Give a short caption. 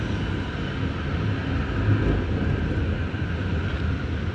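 Steady engine and tyre rumble heard from inside a moving car, with brief faint voices now and then.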